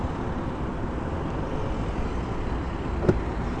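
Steady outdoor background noise, with one sharp click about three seconds in as a switch on the Audi A8's rear door panel is pressed.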